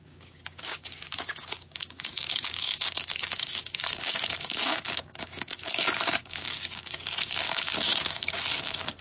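Foil wrapper of an Upper Deck hockey card pack being torn open and crinkled by hand: a dense crackling rustle that starts about a second in, with a short break about six and a half seconds in.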